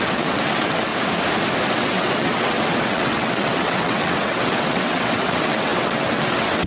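Fast river water rushing and churning over rocks: a loud, steady whitewater rush that cuts off abruptly near the end.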